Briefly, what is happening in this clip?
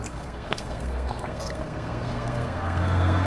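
Fingers mixing rice and curry in a steel bowl, with faint soft clicks.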